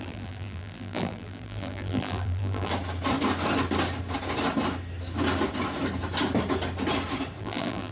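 Kitchen handling noises: a sharp knock, then a busy run of irregular rubbing, scraping and light clattering of kitchen things being moved about, over a steady low hum.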